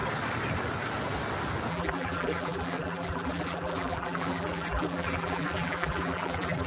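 Small canopied tour boat under way: its motor runs steadily beneath the rush of water along the hull.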